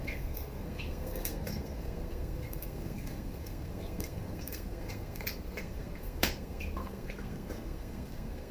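Cats chewing food: faint, scattered crunches and clicks, with one sharper click about six and a half seconds in.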